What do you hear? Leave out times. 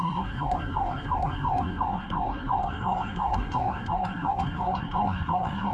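Ambulance siren heard from inside the moving vehicle.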